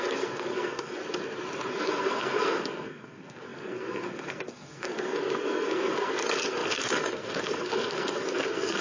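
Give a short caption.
G scale model train running along garden track: a steady whine from the locomotive's electric motor and gearing, with the wheels clicking and scraping on the rails.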